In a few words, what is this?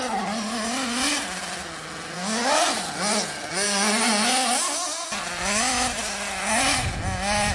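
RC car engine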